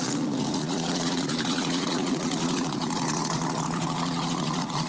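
Exposed inboard engine of a small open motorboat running steadily at low speed, a loud, deep, even engine note through open exhaust pipes.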